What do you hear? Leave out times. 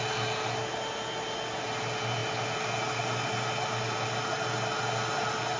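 Small vertical metal-cutting bandsaw running steadily with a constant hum and whine.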